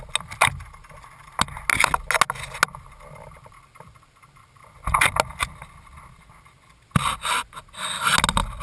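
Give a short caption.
Wind buffeting the microphone of a camera mounted high on a small sailboat's mast, in gusts, with frequent sharp clicks, knocks and rattles from the mount and rigging.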